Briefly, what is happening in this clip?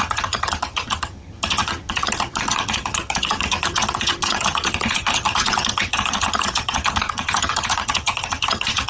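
Continuous typing on a COX Galleon aluminium mechanical keyboard fitted with Kailh Box Jade thick clicky switches: a dense stream of sharp key clicks, with a few brief pauses.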